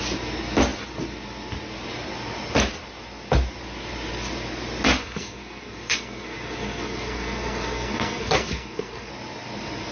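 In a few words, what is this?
knocks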